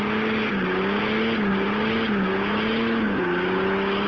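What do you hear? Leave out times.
Turbocharged Opel Omega 2.6-litre straight-six revving hard in a burnout over the noise of the spinning rear tyres.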